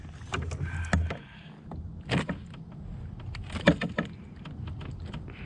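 Knocks, clacks and rattles of gear being handled in a kayak while a just-caught bass is dealt with, several sharp knocks with the loudest about three and a half seconds in, and short rustles between them.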